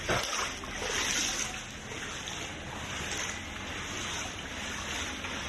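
Floodwater splashing and sloshing over a steady rushing hiss, with one brief louder splash about a third of a second in.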